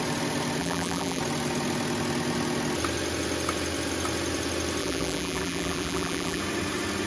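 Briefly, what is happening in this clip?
Diesel injection-pump test bench running, driving a first-series Bosch VA rotary injection pump under calibration as a steady mechanical hum.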